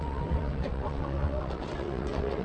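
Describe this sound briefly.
Sunkid-Heege Jungle Loop swing ride in motion, heard from the seat: a low rumble that swells and fades as the gondola swings, with scattered knocks and wind on the microphone.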